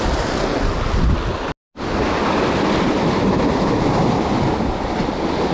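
Sea waves washing on the shore, with wind buffeting the microphone. The sound drops out completely for a moment about two seconds in.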